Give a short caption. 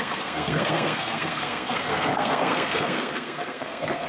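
Aquarium drain water gurgling and rushing down dual external Durso standpipe overflows into the sump, loud and flush-like, with air drawn in through holes in the tees churning into the flow.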